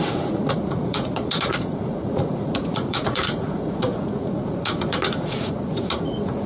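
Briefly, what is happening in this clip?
Kitchen knife cutting rolled egg-noodle dough into strips, the blade tapping down onto the cutting board in quick, irregular clicks.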